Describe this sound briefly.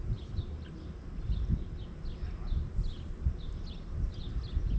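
Wind buffeting the microphone in uneven low rumbles.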